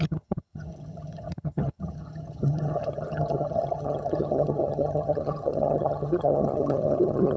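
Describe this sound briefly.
Underwater sound as heard through a diver's camera housing: a muffled, steady low hum with water noise. It breaks off abruptly several times.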